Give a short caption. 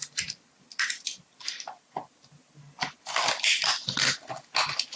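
A sealed box of hockey card packs being opened by hand: wrapping crinkling and tearing, and the card packs' wrappers crinkling as they are handled and ripped open.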